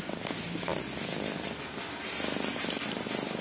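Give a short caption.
Domestic cat purring faintly and steadily close to the microphone.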